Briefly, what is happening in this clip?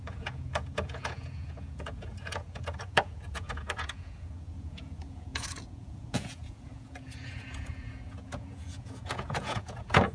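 Scattered clicks, taps and rattles of a T-handle hex key and hands working the bolts of a plastic engine cover, with a few sharper knocks later on. A steady low hum sits beneath: the BMW's inline-six engine idling.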